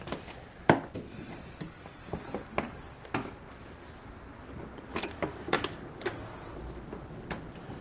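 Screwdriver working fasteners at a riding mower's steering column: scattered light metallic clicks and taps against the screws and plastic bodywork, a sharper click about a second in and a quick cluster of clicks around five to six seconds.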